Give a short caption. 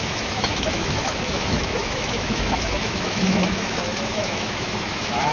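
Heavy rain falling steadily, a dense, even hiss.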